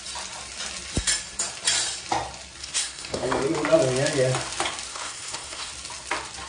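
Paneer pieces frying in desi ghee in a pan, sizzling steadily, with a spatula scraping and tapping against the pan now and then.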